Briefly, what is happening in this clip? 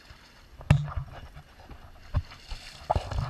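Hooked snook thrashing and splashing at the water's surface beside a boat, with several sharp knocks and thumps mixed in.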